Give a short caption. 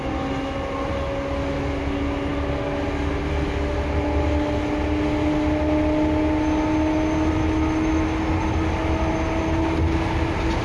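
Seibu 2000 series electric commuter train running: the motor and gear whine rises slowly in pitch as the train gathers speed, over a steady low rumble of the wheels on the rails.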